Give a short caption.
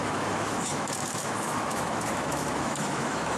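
DSLR camera shutters firing in short rapid bursts, several times, over a steady background hiss.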